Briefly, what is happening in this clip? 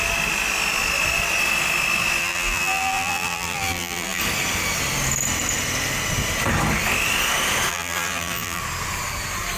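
Corded electric hand drill boring a bolt hole through a fibreglass boat deck for a railing mount.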